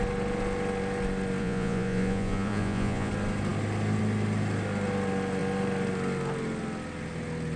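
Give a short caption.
Small gasoline outboard motor pushing an aluminum fishing boat along at steady speed.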